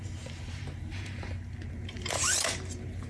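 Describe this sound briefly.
A few sharp metallic clicks and knocks from handling an opened electric-scooter hub motor, its stator and hub shell, over a steady low hum.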